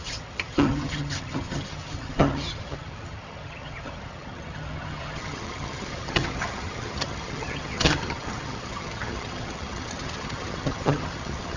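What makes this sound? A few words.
door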